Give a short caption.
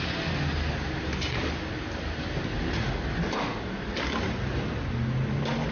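Armoured police Land Rover with its engine running, struck by a series of sharp bangs from blows and thrown objects hitting its bodywork, about six in all.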